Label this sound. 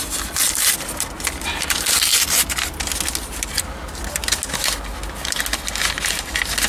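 wipe packet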